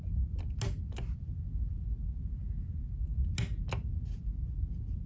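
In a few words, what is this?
light switch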